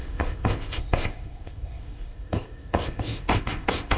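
Chalk writing on a blackboard: faint short scratching strokes, a few about half a second to a second in, then a quicker run of them in the second half as a character is written.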